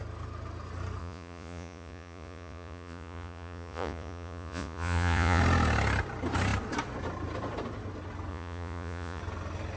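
Swaraj 855 tractor's diesel engine running under heavy load while pulling in a tractor tug-of-war, a steady low drone. About four and a half seconds in, a louder rushing surge lasts about a second, with a few knocks around it.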